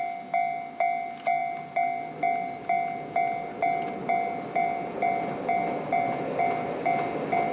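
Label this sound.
crossing bell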